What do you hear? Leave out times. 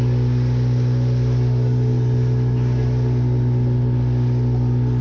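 Outboard motor of a small wooden fishing boat running steadily at cruising speed.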